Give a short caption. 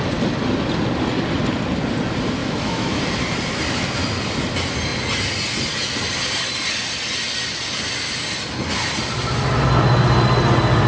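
Train of covered hopper cars rolling steadily past on a curve, wheels clicking and squealing on the rails.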